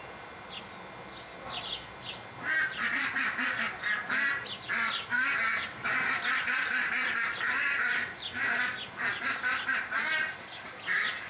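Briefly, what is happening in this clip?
Birds calling: a steady run of short, high chirps.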